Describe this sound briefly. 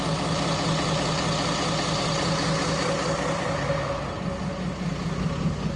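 Twin FPT NEF 400 six-cylinder marine diesel engines running steadily, heard close up through the open engine hatch.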